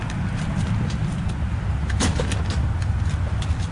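A trapped feral cat moving about inside a wire-mesh cage trap, with scattered light clicks and rattles of the wire and one sharper knock about halfway through, over a steady low rumble.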